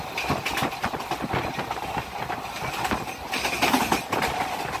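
Passenger train running at speed, heard from inside the coach: a steady rumble with wheels clacking irregularly over the rail joints.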